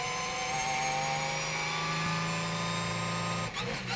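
Ligier JS2R race car's Ford V6 engine heard from inside the cockpit, pulling under throttle with its pitch rising slowly, then a brief break and a quick gear change near the end.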